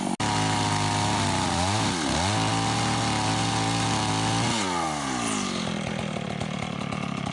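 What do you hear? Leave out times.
A Jonsereds 1020 two-stroke chainsaw being pull-started.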